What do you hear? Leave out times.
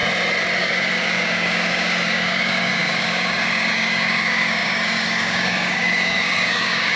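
Lifted pickup truck engines revving hard while driving through a mud pit, the engine note rising and falling.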